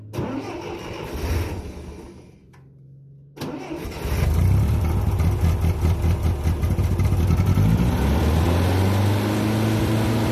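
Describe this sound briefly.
Massey Ferguson tractor's gasoline engine being started after a new tank lining, fuel lines, filter and carburetor: a short crank that doesn't catch.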